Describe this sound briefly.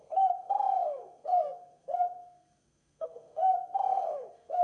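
Spotted dove cooing.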